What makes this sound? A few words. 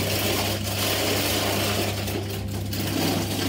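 slime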